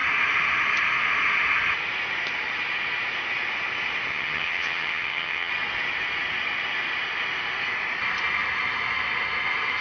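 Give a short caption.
Steady hissing of open flames at a camp cooking table, with scattered sharp clicks and light metal clinks.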